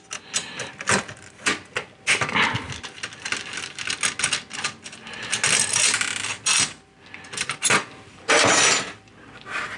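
Irregular clicks, knocks and scrapes of hard plastic and sheet metal as the plastic end stop and printhead carriage on an inkjet printer's steel carriage rail are worked loose by hand, with a longer rubbing scrape about eight and a half seconds in.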